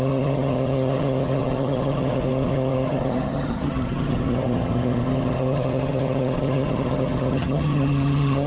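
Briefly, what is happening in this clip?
Kawasaki ZX-6R 636's inline-four engine running under way at a steady engine speed, heard from the rider's seat.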